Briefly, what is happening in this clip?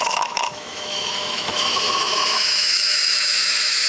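Odyssey Argos lever espresso machine's group head hissing as the lever is worked to pull a shot and bleed air out.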